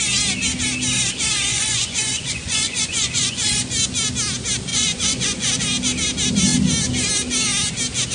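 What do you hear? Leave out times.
Honey bee buzzing faintly and unsteadily, its pitch wavering, as it struggles while entangled in a spider's web. Many quick ticks run through the buzz.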